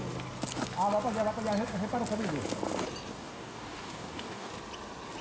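A man's voice speaking briefly and indistinctly for about two seconds, starting about half a second in, with a few light clicks, over a quiet outdoor background.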